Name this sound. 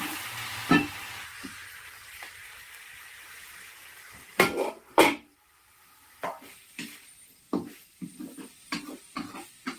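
frying food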